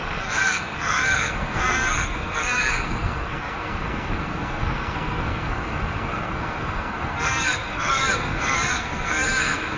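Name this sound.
crow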